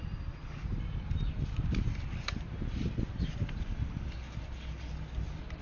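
Unpacking handling noise: paper and cardboard rustling as an instruction booklet is pulled from a box and leafed through, with scattered small clicks and taps, one sharper click about two and a half seconds in.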